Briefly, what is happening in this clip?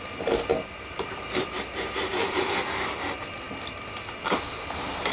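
Small 45-degree bevel cutter sliding along an aluminium Maped ruler, its blade scraping through mat board in uneven spurts as the fourth side of a bevelled mat window is cut.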